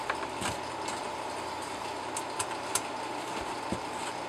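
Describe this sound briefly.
Steady low hum with a few faint clicks and ticks as crimped spade connectors are handled and pushed onto the terminals of a trailer mover control unit.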